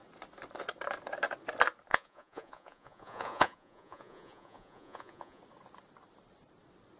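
Handling noise: a quick run of small clicks and taps, then one sharp knock about three seconds in, with faint hiss between.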